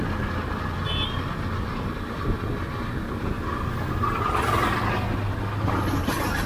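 Single-cylinder KTM 250 Duke motorcycle cruising slowly, its engine running steadily under wind and road noise. The noise swells briefly about four and a half seconds in as an oncoming tractor with a trailer goes past.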